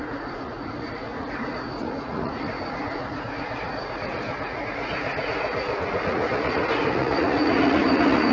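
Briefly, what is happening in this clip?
A diesel locomotive hauling a commuter train approaches and passes close by.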